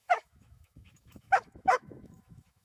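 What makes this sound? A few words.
dog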